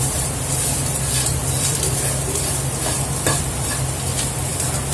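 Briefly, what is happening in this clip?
A wooden spatula stirring and scraping a potato-and-onion filling around a non-stick frying pan, the mixture sizzling steadily over medium heat, with light scrapes of the spatula on the pan here and there and a steady low hum underneath.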